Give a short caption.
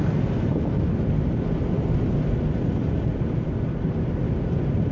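Steady low road and tyre rumble with wind noise inside a car's cabin at motorway speed.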